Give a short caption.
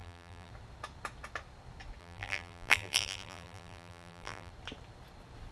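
Scattered light metallic clicks and knocks from wheel-changing work: lug nuts being taken off by hand and a wheel and tyre being handled.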